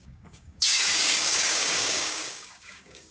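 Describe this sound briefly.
Water poured from a clay jug into a large, wide, hot metal pan, hissing and splashing loudly.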